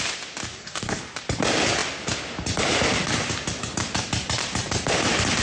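Fireworks going off in quick, irregular succession: a running string of pops and crackles with a few louder bangs among them.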